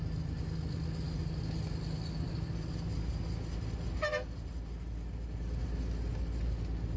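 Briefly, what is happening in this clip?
A bus engine running, heard from inside the driver's cabin, with a faint whine that rises as the bus picks up speed.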